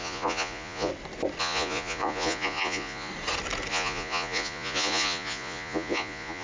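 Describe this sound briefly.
A flat blade slicing through iron-on wood veneer edge banding, cutting the overhang flush with a panel's end against a cutting mat: a string of irregular crisp clicks and snicks.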